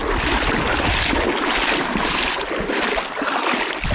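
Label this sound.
footsteps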